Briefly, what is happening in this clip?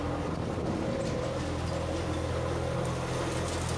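A heavy engine of nearby road-paving equipment running steadily at an even idle, a low constant drone, with traffic noise behind it.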